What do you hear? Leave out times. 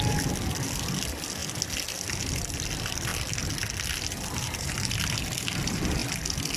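Rainwater running across a flooded lane: a steady wash of flowing water, with many small ticks of drops hitting the surface.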